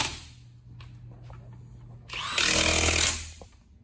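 Cordless impact wrench on a car wheel's lug nuts, rattling in two bursts of about a second each: one right at the start and another about two and a half seconds in.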